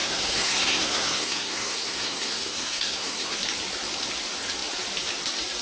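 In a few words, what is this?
shower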